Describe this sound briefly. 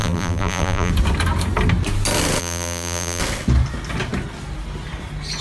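A wooden door's lever handle and latch being rattled.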